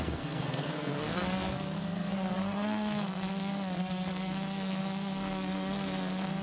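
Multirotor drone's electric motors and propellers whining steadily, the pitch wavering and stepping up briefly as the motors adjust, with strong wind buffeting the microphone.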